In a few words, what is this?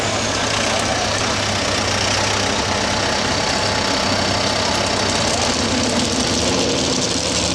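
truck engine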